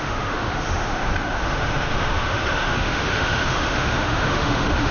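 Busy street traffic at close range: the engines of cars and a pickup taxi running in slow traffic, with voices in the background.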